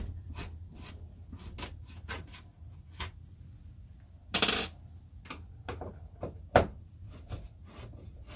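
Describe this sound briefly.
Screws being backed out of the plastic ceiling trim of an RV roof vent fan with a screwdriver: a long run of quick small ticks, with a few louder clacks as the screws and trim are handled.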